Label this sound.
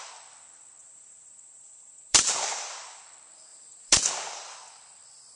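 pistol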